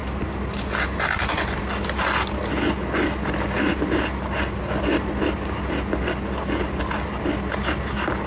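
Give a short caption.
A chunk of crunchy white frost being bitten and chewed.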